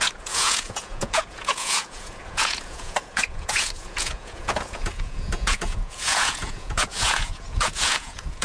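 A knife hacking and shaving a coconut's husk: a run of irregular sharp chops, with a few longer scraping slices near the start and again between about six and eight and a half seconds in.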